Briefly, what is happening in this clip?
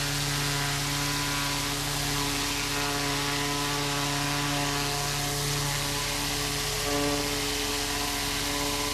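A 4,000 PSI gas-engine pressure washer with a zero-degree tip running steadily. The engine drone, shifting slightly in pitch now and then, sits under the strong hiss of the water jet blasting a deer hide.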